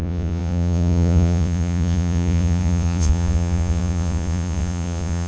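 Nissan GT-R's twin-turbo V6 running at low speed, heard as a steady low rumble inside the cabin, with the engine note rising briefly about half a second in.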